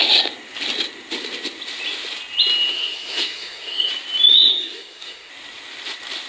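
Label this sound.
footsteps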